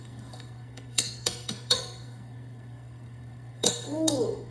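Spoon clinking against a glass container while stirring slime: a quick run of four clinks between about one and two seconds in, then a louder clink near the end followed by a short pitched squeak that bends up and down.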